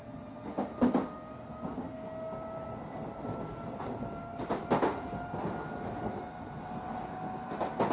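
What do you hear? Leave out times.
Odakyu 8000 series train with a SiC-VVVF inverter, heard from on board: the traction motor and inverter whine rises slowly in pitch as the train picks up speed.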